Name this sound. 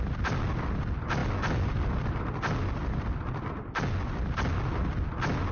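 explosion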